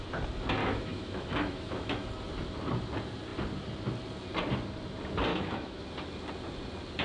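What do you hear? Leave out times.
Stuck John Deere tracked excavator's diesel engine running under load while it works its boom and bucket to free itself, with repeated heavy metallic clanks and knocks.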